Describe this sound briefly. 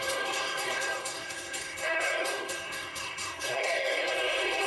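Multi-chime air horn of IORY 4072, an EMD SD40T-2 locomotive, blowing a series of long and short blasts for a grade crossing. The chord drops in pitch as the locomotive passes, and the horn keeps sounding as the freight cars roll by.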